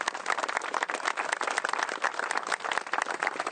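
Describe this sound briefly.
Audience applauding.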